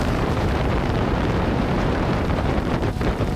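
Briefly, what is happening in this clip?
Motor and propeller hum of a small aircraft, under heavy wind noise on the microphone.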